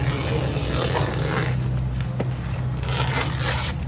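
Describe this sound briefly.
Fresh banana leaves rustling and scraping as they are folded, torn and wiped by hand, in three bursts.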